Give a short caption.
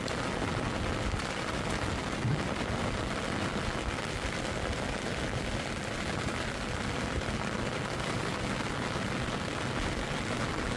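Steady rain falling, an even hiss throughout.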